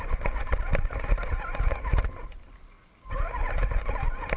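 Radio-controlled scale crawler truck driving through dry grass and brush, heard from on board: the whir of its electric motor and gears under a constant clatter of twigs and grass scraping the chassis and wheels. The sound drops away for under a second just past the middle, then starts again.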